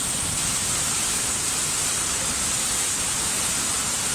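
Water released from a dam gushing through a concrete outlet channel as churning white water: a loud, steady rushing noise.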